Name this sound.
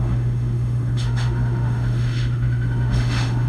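dishes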